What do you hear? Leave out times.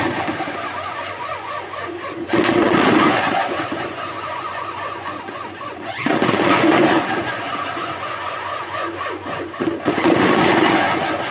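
Hands rubbing and squeezing an inflated latex balloon.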